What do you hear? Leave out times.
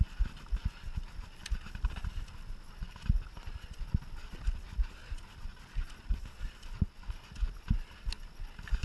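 Mountain bike ridden over a rough cross-country trail.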